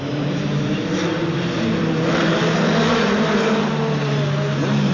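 Open-wheel single-seater racing cars going past on the straight at high revs, several engine notes overlapping. The sound rises in the first second and is loudest around the middle, as a car passes close by.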